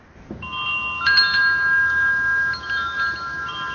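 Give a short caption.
Metal tube wind chimes ringing.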